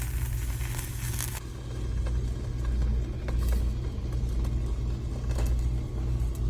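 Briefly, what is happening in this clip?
Coconut-rice pancake batter sizzling in the cups of a hot khanom krok pan, with a few light clicks, over a steady low hum.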